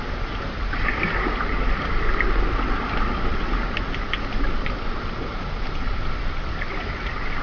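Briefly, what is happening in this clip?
Underwater ambience picked up by an action camera in its waterproof housing: a steady, muffled water hiss with scattered sharp clicks.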